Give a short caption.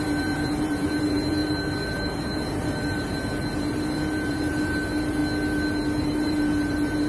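Steel-bar induction hardening and tempering line running: a steady machine drone with a constant low hum and a fainter, higher whine over it.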